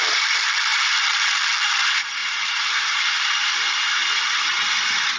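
A 900-watt Ninja Nutri-Blender Plus personal blender running, pressed down to blend soaked blanched almonds and water into almond milk. A steady whir that drops a little in level about one and a half seconds in and stops just before the end.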